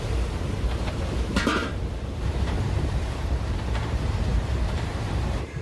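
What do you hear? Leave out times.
Passenger train running, heard from inside the coach of the 13147 Uttar Banga Express.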